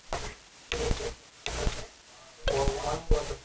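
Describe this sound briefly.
A run of sharp, irregularly spaced clicks or smacks, about a dozen, with short faint pitched sounds between some of them.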